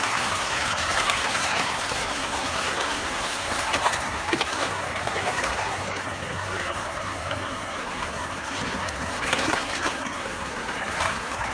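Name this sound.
flowing water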